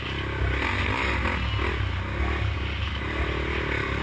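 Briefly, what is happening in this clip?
Honda racing quad's engine revving up and down under hard throttle over a rough dirt trail, with knocks and clatter from the bumps.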